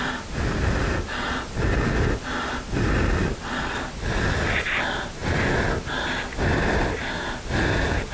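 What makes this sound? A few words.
blowing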